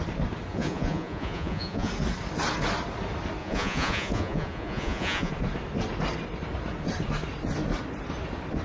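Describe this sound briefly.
Covered goods wagons of a long freight train rolling past close by: a steady rumble with the wheels knocking and clattering in an uneven run over the rail joints.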